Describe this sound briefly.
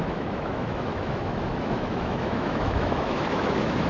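Whitewater rushing and churning around a kayak running creek rapids, with the splash of paddle strokes and water buffeting the camera's microphone.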